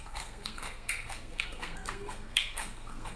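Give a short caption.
Close-miked eating by hand: wet chewing and lip-smacking clicks as fried tilapia and rice are eaten.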